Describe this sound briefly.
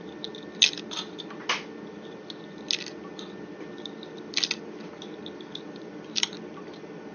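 Dry manicotti pasta shells with hot dogs inside tapping and clicking against one another and against a glass baking dish as they are set down, about fifteen light, sharp taps at irregular spacing over a low steady hum.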